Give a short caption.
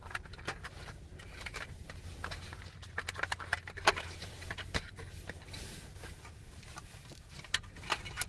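iClimb aluminium roll-up mini camp table being unrolled and its legs set up: irregular metallic clacks and rattles of the slats.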